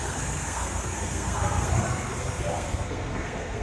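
Small shuttle bus driving off, its engine running under a steady hiss of road noise, with faint voices in the background.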